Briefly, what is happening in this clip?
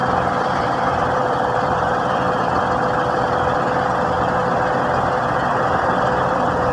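Heavy diesel engines idling steadily, an even drone with a steady whine over it and no revving.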